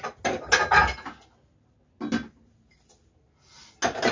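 Dishes and pots clattering at a kitchen sink while being hand-washed and dried: about a second of clatter at the start, a short knock about two seconds in, and another clatter near the end.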